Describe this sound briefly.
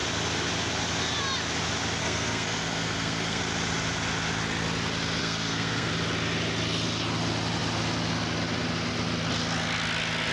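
Mahindra 265 DI tractor's three-cylinder diesel engine running steadily under load, driving a threshing machine that blows out straw and chaff.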